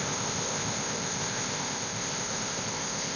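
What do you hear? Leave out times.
Cane Creek Falls, a wide waterfall cascading over rock ledges into a pool: a steady, unchanging rush of falling water.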